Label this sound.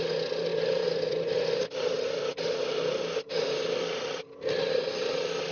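wood lathe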